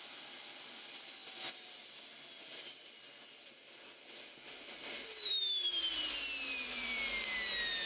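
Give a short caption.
JetCat model gas-turbine engine spooling down after shutdown.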